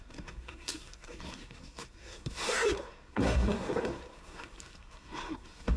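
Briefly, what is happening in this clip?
A cardboard shipping box being cut open and unpacked: tape slit, flaps and an inner cardboard box opened, packaging and a plastic bag rustling, with several sharp knocks of the boxes on the bench.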